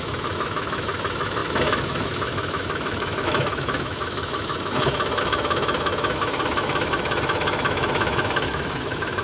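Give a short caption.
Force Sanman 5000 tractor's diesel engine running steadily, with the tractor stuck in soft soil under a heavily loaded tipping trolley.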